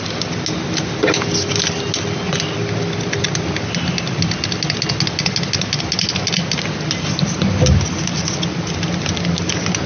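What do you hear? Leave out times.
Small plastic parts of a handheld's case and display frame being handled and fitted together.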